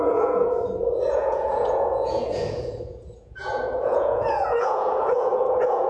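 Kennel dogs barking, howling and whining together in a continuous chorus, with a brief dip about halfway through.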